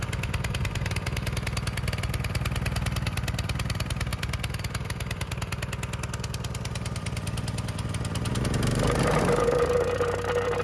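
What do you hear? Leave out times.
Mikasa MVC 50GB plate compactor running, its small petrol engine and vibrating plate making a fast, steady rattle.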